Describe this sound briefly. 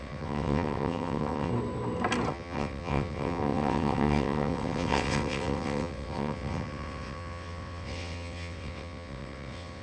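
Workshop machinery humming steadily.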